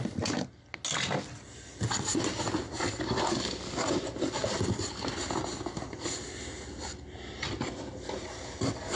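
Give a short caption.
Handling noise from a phone camera being moved about over a desk and cardboard packaging.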